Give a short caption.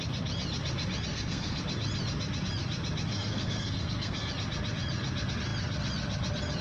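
Recorded bird-lure call played from a speaker to draw in a pied fantail.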